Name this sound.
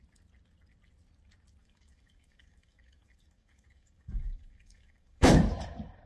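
rifle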